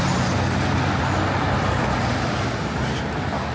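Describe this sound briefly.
City street traffic.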